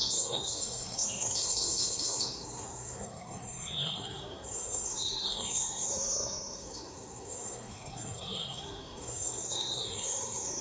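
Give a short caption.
Birds chirping, with repeated short high trills and falling chirps.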